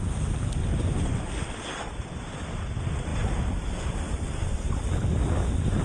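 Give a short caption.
Heavy wind noise on the microphone over the rush and splash of sea water.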